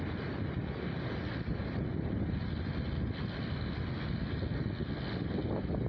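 Steady rushing and rumbling of a moving vehicle on the road, with wind buffeting the microphone. The noise is heaviest in the deep range.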